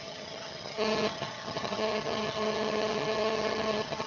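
A faint steady hum of several tones that comes in about a second in and drops out briefly near the end.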